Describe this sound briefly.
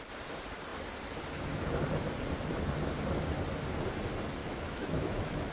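Steady rain falling.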